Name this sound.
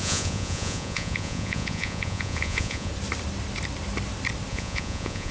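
clicks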